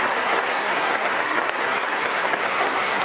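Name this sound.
applause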